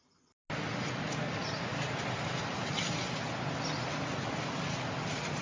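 After a brief silence, a steady outdoor din with a low hum, typical of distant traffic, starts suddenly less than half a second in. A few faint, short high chirps are heard over it.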